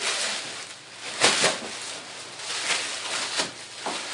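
Plastic bubble wrap crinkling and rustling as it is grabbed and shaken, in a handful of separate bursts, the loudest about one and a half seconds in.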